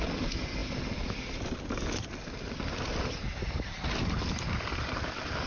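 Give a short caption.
Wind buffeting the microphone of a mountain biker's action camera during a fast downhill run, over the steady rumble of knobbly tyres on dirt and rock, with frequent rattles and knocks as the bike clatters over stones and roots.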